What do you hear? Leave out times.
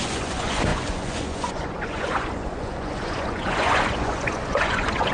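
Water lapping and splashing against a rocky shore.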